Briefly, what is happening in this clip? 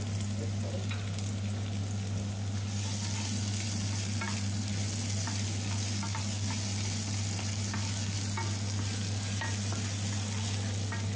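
Diced onion and sliced green chillies sizzling in hot oil in a frying pan, stirred with a wooden spatula that taps against the pan.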